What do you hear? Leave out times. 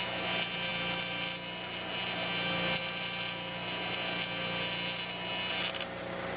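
TIG welding arc buzzing steadily as the aluminum frame is welded and filler rod is fed in.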